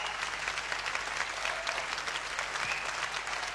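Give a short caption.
Sustained encore applause from a concert hall audience, steady clapping with scattered shouts and cheers, calling the band back after the show's end.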